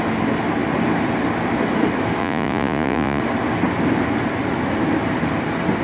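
Interior running noise of a former JR Nambu Line 205-series electric multiple unit motor car travelling at speed: a steady, even noise of wheels on rail and the traction motors under the floor.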